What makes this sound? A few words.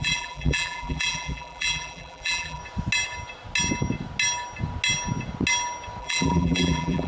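crossing bell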